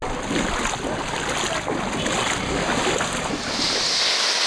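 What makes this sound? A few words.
floodwater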